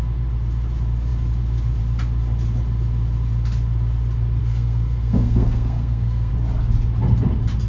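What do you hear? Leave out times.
Kintetsu 80000 series Hinotori electric train heard from inside the car, a steady low running rumble that grows slowly louder as the train gathers speed, with a few faint clicks.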